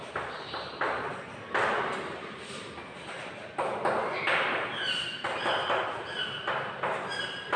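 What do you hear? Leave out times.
Chalk writing on a chalkboard.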